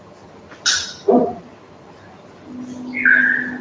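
A pause in a woman's talk: a quick breath, a short falling vocal sound, then a drawn-out hesitation hum at one steady pitch near the end.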